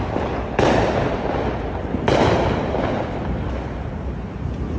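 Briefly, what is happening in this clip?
Fireworks exploding.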